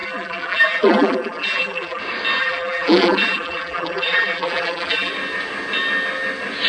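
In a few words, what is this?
model train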